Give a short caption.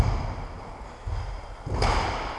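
Karate kata practice.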